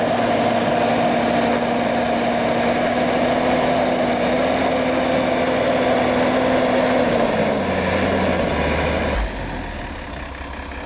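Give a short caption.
Mercedes-Benz Unimog's diesel engine working hard as the truck drives through deep snow.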